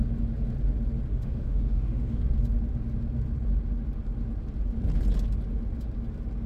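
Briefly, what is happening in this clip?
Car driving on a wet road, heard inside the cabin: a steady low rumble of engine and tyres.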